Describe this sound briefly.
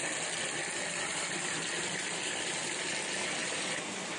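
Steady rush of running, splashing water from goldfish pond and tank water circulation.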